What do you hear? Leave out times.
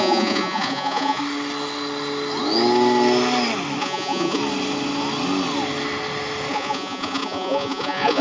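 Brushless outrunner motors and propellers of a homemade RC hovercraft running.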